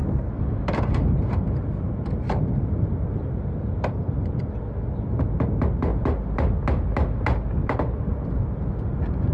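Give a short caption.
Slater's hammer knocking on natural slates as they are fixed to a chimney. Sharp single taps come at intervals.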